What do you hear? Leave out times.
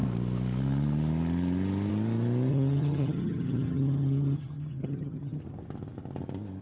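Mitsubishi Lancer Evolution rally car's turbocharged four-cylinder engine driven hard on a special stage.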